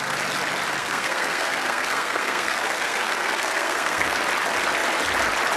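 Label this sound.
applause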